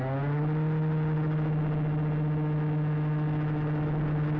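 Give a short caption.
Honda Gyro Canopy's two-stroke scooter engine running through a Moto Repair Galuz II expansion-chamber exhaust.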